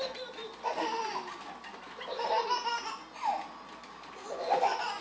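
Babies belly-laughing in about four separate bursts.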